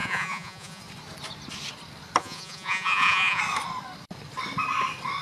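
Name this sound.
chicken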